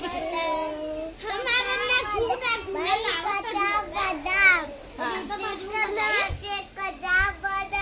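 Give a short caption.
High-pitched young children's voices chattering and calling out almost without a break.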